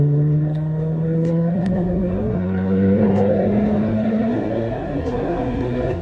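Porsche 996 911's rebuilt, bored-out M96 flat-six accelerating hard in one gear, heard from inside the cabin: the engine note rises steadily with the revs from about 3,000 to 5,000 rpm, then eases off near the end. It is a break-in run to seat the new piston rings.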